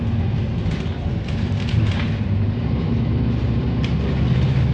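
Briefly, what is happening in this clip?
Cabin noise inside a moving road vehicle: a steady low engine and road rumble.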